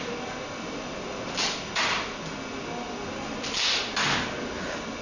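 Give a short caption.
Swishing of bare feet and body sliding and brushing across a large sheet of paper on the floor.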